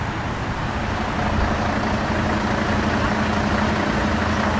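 Heavy vehicle engine running steadily at a constant low pitch, growing slightly louder about a second in.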